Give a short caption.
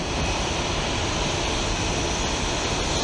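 F/A-18 Hornet's twin F404 turbofan jet engines running on the ground with a steady high turbine whine.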